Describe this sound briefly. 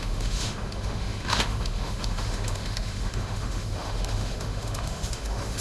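Wet clay squelching and slapping under a potter's hands as a tall vessel is thrown on a turning wheel, over a steady low rumble.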